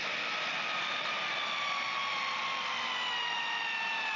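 Cordless drill/driver running steadily as it drives a set screw into the kayak pedal drive's plastic housing; its motor whine starts abruptly and falls slowly in pitch.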